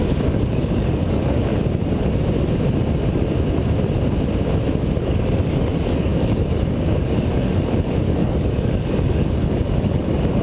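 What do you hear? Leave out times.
Honda ST1300 motorcycle at steady road speed: a constant rush of wind on the fairing-mounted camera's microphone over the engine's drone and tyre noise.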